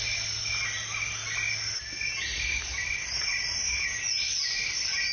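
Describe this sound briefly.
Jungle ambience of chorusing insects: a high chirp pulses steadily throughout.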